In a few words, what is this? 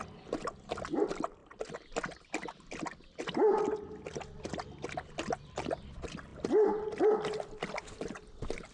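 dog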